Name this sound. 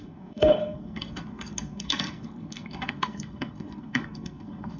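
clicks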